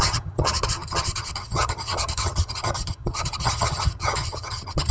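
Felt-tip marker drawing and lettering on a white surface: a quick, uneven run of short scratchy pen strokes.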